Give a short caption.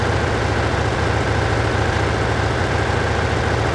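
Steady drone of ship's engine-room machinery: a constant low hum with a fainter high whine over it, unchanging throughout.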